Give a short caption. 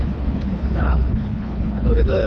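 Fast tour boat under way, wind buffeting hard on the microphone and water rushing and slapping at the hull as it powers through churning whitewater.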